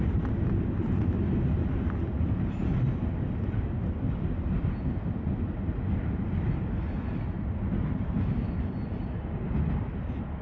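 A freight train of loaded trash cars rolling away along the tracks, its low rumble slowly fading, with one brief sharp knock about two and a half seconds in.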